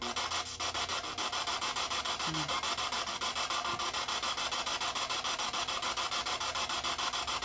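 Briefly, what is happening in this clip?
Spirit box sweeping through radio frequencies: a continuous, loud hiss of static, rapidly chopped as the scan steps from station to station.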